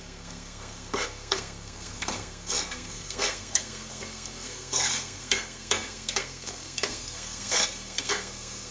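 A metal spatula scraping and stirring onion-tomato masala in a metal pressure cooker, about two strokes a second, over the sizzle of the masala frying in oil.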